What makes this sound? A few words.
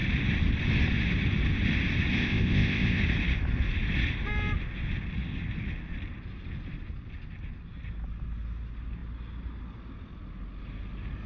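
vehicle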